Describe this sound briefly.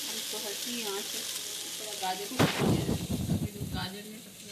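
Chicken, carrot and cabbage sizzling in oil in a wok as they are stir-fried with a wooden spoon.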